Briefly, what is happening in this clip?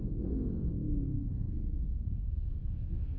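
Sport motorcycle engine running at road speed under heavy wind rumble on the helmet microphone.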